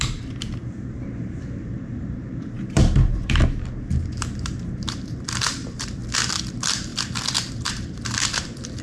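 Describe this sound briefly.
3x3 speedcube being turned very fast, its plastic layers clicking and clacking in rapid runs that pause briefly between bursts.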